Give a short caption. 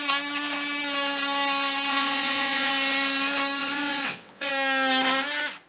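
Craftsman cordless oscillating multi-tool running, its blade buzzing as it trims torn drywall edges and staples along a wall stud.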